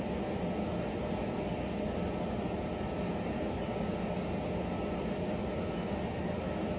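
Steady low background hum and hiss, even throughout, with no clear bird call.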